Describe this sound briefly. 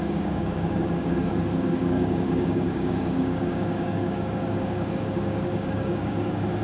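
Samsung WW10H9600EW front-loading washing machine spinning at high speed.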